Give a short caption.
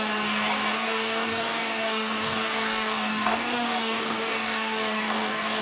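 Immersion hand blender running steadily in a tall plastic beaker, emulsifying egg and sunflower oil into mayonnaise.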